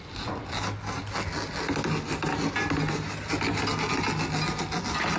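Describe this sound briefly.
A blade cutting and scraping through the hide at the edge of a drum head, trimming off the excess.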